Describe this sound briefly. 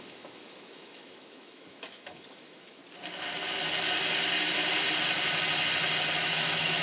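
Corded DeWalt electric drill running steadily at one speed under light pressure, cutting a hole through the glass wall of an aquarium sump with a glass bit.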